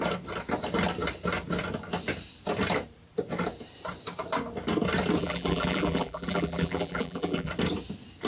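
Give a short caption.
Screwdriver turning the screws that hold the top plate of a Salter parcel scale, a fast run of small clicks and scraping of metal on metal. It comes in three stretches.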